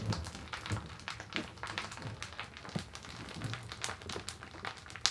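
Rice Krispies cereal crackling and popping in freshly poured milk: a continuous scatter of small, irregular snaps and clicks.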